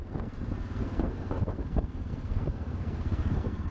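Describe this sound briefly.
Yamaha Ténéré 600's single-cylinder engine running as the motorcycle is ridden through traffic, with wind noise on the bike-mounted camera microphone.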